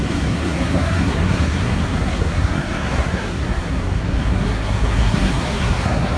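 Busy city road traffic at a junction: cars and a London black cab passing close by, with a steady engine rumble and tyre noise.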